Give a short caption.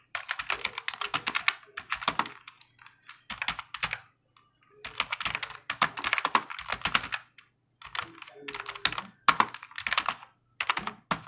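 Computer keyboard typing in quick runs of keystrokes, broken by short pauses between bursts.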